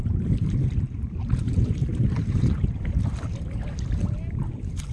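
Steady low rumble of wind buffeting the microphone by the sea.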